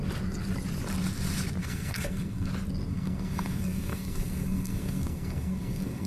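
A man chewing a mouthful of food with his mouth closed, with soft wet clicks and smacks close to the microphone, over a steady low hum.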